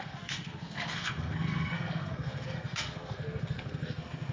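Motorcycle engines running at low speed as bikes ride slowly past close by, a steady pulsing hum. Two sharp cracks stand out, about half a second and three seconds in.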